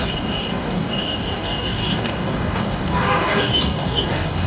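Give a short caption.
Background road traffic: a steady low rumble of passing vehicles, with faint distant horn toots now and then.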